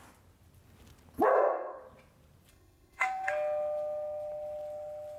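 A German Shepherd barks once, loudly. About two seconds later a two-tone ding-dong doorbell chime sounds, a higher note then a lower one that rings on and slowly fades. The doorbell is being rung over and over to desensitize the dogs, and their barking is tapering off.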